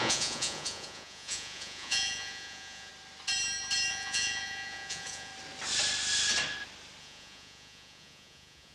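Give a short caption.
Colliery steam winding engine running through a hoist.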